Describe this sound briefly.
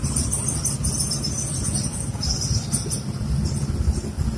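Insects chirring in uneven high-pitched bursts, over a steady low rumble.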